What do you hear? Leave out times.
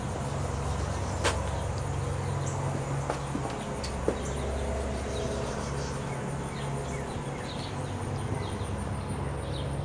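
Steady high-pitched drone of insects, with a few light clicks.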